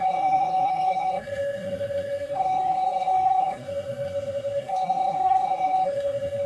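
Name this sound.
crossing alarm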